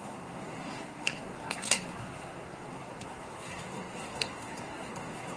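A few faint metal clicks and taps from a screwdriver turning the cover screws on a Yamaha Warrior 350 carburetor, tightening it down over a new gasket, with a small cluster about one and a half seconds in and one more near the end. A faint steady low hum sits under them.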